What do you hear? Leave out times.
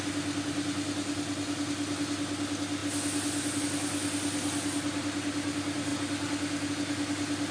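Air compressor running with a steady, even hum.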